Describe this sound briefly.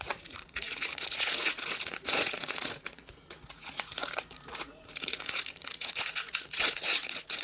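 Foil wrappers of Topps Chrome baseball card packs being torn open and crinkled by hand, in repeated crackling bursts with short pauses between them.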